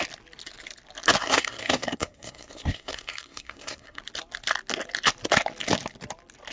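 Foil trading-card pack wrappers crinkling and crackling in the hands as the packs are torn open, an uneven run of sharp crackles.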